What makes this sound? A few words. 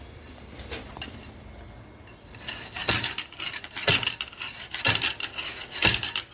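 metal pipe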